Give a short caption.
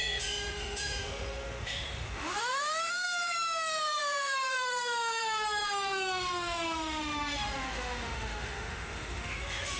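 Several vintage fire-truck sirens wailing together in long, slowly falling tones as they wind down.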